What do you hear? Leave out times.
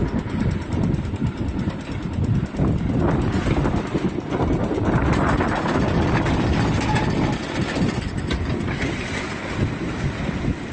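Engine-driven concrete mixer with a winch hoist running steadily, with a dense low drone.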